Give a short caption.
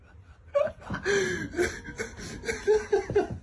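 A person laughing hard in several long bouts, in quick repeated pulses of high-pitched laughter with short breaths between bouts.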